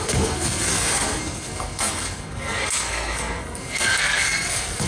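Heavy black plastic wrapping rustling and crinkling as a taped bundle of clothing is pulled open, with a few sharp crackles and a thin high squeak about four seconds in.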